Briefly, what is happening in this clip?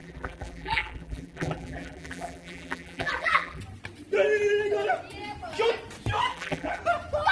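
Children's voices calling and shouting to each other while playing street football.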